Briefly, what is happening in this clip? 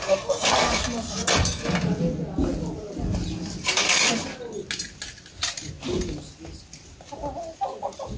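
A domestic chicken clucking. Several sharp clinks and scrapes come from a metal skimmer on metal serving plates and a pot.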